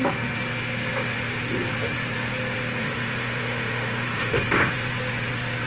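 Kitchen wall-cabinet door pushed shut, closing with a single sharp bang about three-quarters of the way through, after a couple of faint knocks. A steady low hum runs underneath.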